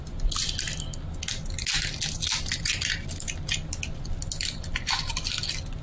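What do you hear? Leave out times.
Plastic wrapper of a basketball trading-card pack crinkling and being torn open by hand: irregular crackles and rustles.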